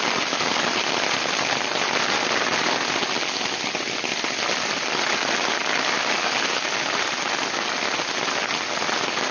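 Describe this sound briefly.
Heavy storm rain pouring onto a street, a dense, steady hiss.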